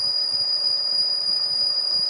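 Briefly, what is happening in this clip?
Manual metal lathe cutting a spinning metal workpiece.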